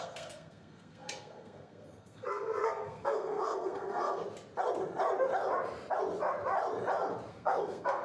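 Dogs barking repeatedly in an animal shelter kennel, fainter at first, then loud runs of barks from about two and a half seconds in.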